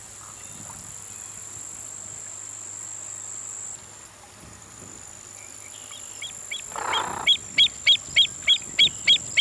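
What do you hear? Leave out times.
Coastal marsh wildlife.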